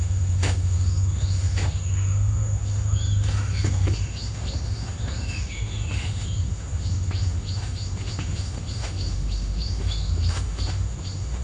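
Wild birds chirping in quick repeated short calls, over a steady high-pitched insect drone. A few faint clicks sound now and then.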